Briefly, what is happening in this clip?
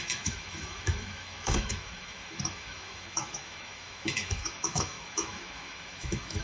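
Computer keyboard keys and mouse buttons clicking in scattered short bursts as Blender shortcuts are entered.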